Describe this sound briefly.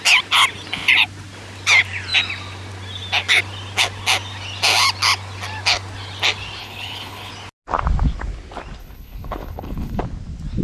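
A group of apostlebirds calling: a long run of short, harsh calls in quick succession, over a faint low hum.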